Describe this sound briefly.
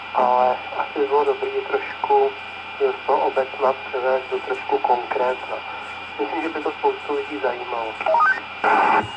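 K-PO DX 5000 CB radio receiving voice transmissions on channel 28 FM: thin, hissy speech from its speaker.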